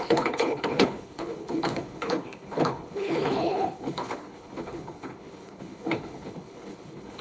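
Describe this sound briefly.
Adjustable wrench clicking and knocking against a metal gas line fitting as it is tightened onto a gas range's surface burner valve. The clicks come in irregular clusters.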